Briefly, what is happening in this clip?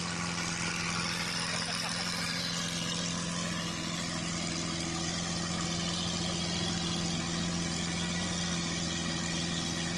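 Lamborghini Aventador's V12 engine idling steadily, an even low hum with no revving.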